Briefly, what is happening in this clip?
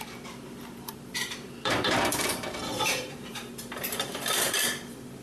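Utensils knocking and scraping against a metal can and a nonstick pot as condensed milk is poured over chocolate chips and scraped out with a silicone spatula. The sounds come as scattered knocks.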